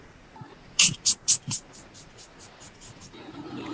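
Hand-pump spray bottle of rose water toner misting onto the face: four quick sprays about a quarter second apart, then a run of fainter, quicker sprays.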